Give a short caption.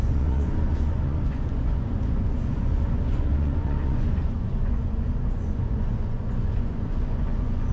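Inside a city bus at the back seat: a steady low engine and road rumble, with the engine's note rising and falling as the bus speeds up and slows.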